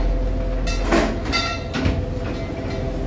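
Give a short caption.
Fishing boat's engine running with a steady low drone, with a few short clanks and knocks from gear on the deck as buoys and line go over the stern.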